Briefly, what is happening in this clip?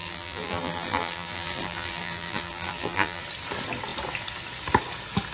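Sliced bell peppers, carrots and onion going into hot oil in a stainless steel frying pan.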